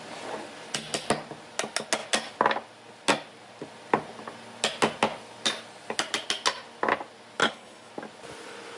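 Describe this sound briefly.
Irregular wooden knocks and taps, some in quick clusters, as pine frame rails and panel pieces are fitted and tapped together on a wooden workbench.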